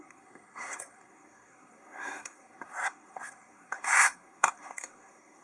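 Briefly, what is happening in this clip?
Rotary cutter and acrylic ruler working on a cutting mat: short scraping, rubbing strokes as small fabric triangles are trimmed to size and the ruler is shifted.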